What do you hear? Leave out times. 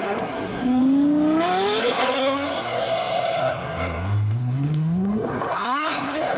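Naturally aspirated V10 car engine revving hard, its pitch climbing repeatedly and falling back at gear changes and lift-offs over several runs.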